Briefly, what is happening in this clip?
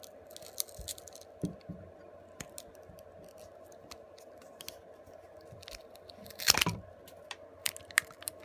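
Metal hand tools clicking and scraping against a MiFi hotspot's plastic case and circuit board as it is pried apart.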